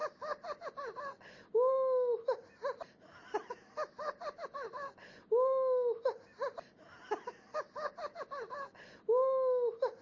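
A high-pitched voice repeating a long falling "oh" followed by a rapid string of "no, no, no", over and over about every four seconds, in a laughing, teasing tone.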